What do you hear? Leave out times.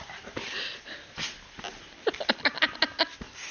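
A dog right at the microphone, snuffling and moving about.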